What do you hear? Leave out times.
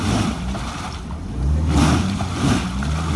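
Mahindra Thar stuck in wet clay.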